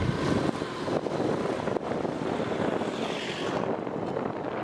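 Motor scooter running along the road, its engine mixed with wind rushing over the microphone.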